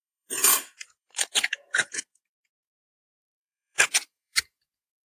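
An egg cracked against a small glass bowl: a short crunch about half a second in, then a quick run of sharp clicks of shell and glass. Three more clicks come near the end as the shell halves are pulled apart over the bowl.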